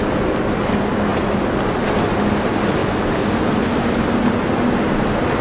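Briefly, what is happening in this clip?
Harbour tug's diesel engines running steadily while it pulls on a taut towline at a container ship's bow: a constant low hum that drifts slightly in pitch, over a steady rushing noise.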